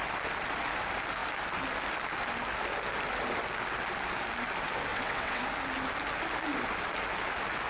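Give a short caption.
Steady, even rain-like hiss with fine crackle, a calm background noise bed.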